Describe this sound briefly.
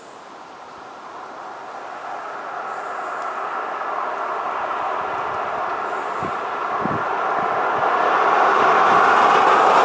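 A pickup truck driving past on the road.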